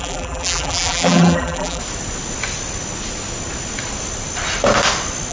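Handling noises of a plastic airsoft pistol and its magazine being moved and laid into a foam box tray: a few soft knocks and clicks about half a second in, and another pair near the end.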